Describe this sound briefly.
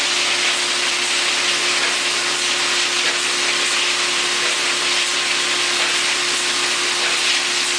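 Industrial plastics-processing machine running steadily: an even hiss over a constant hum, with no pauses or changes in speed.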